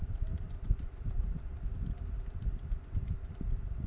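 A low, uneven rumble of background noise on the microphone, with faint keyboard key clicks over it as text is typed.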